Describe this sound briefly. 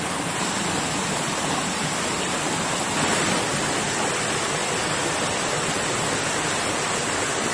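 Steady rush of running water from a stream.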